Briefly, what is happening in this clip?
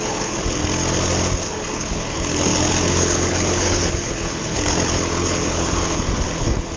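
Coleman CT200U-EX minibike's 196cc single-cylinder four-stroke engine running.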